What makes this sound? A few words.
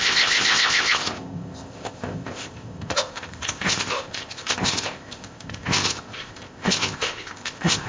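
scooter starter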